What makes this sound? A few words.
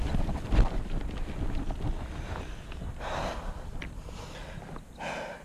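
mountain bike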